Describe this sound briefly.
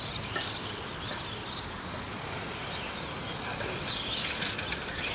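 1:8 scale electric radio-controlled racing cars running laps, their motors making high-pitched whines that rise and fall in pitch as they accelerate and slow through the turns.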